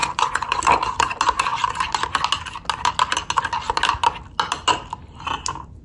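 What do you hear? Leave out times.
Metal spoon stirring hot chocolate in a ceramic mug, clinking quickly and repeatedly against the sides of the mug.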